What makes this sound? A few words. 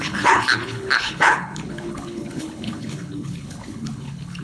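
dog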